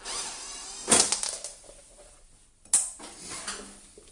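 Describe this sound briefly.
Cordless drill-driver backing out screws from the casing of an electric panel heater: a few short runs of its thin high whine among clicks and knocks of the tool against the plastic and metal housing.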